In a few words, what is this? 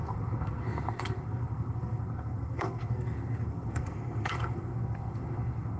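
breaker bar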